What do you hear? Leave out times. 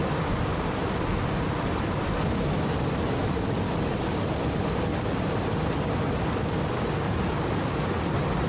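Small waterfall pouring over boulders into a river: a steady rush of falling and splashing water.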